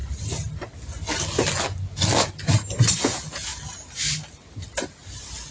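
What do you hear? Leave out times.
Fabric rustling and brushing in a string of short, irregular swishes as the folded cloth is smoothed and handled by hand, over a faint steady low hum.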